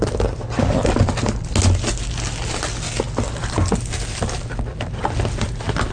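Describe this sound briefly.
Clear cellophane wrapping on a trading-card box crinkling and tearing as it is stripped off by hand, with several sharp plastic snaps along the way.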